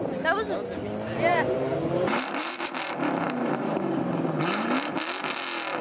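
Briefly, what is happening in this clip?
Car engines revving and driving past across a parking lot, their pitch repeatedly rising and falling.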